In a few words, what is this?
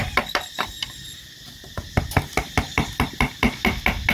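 wood chisel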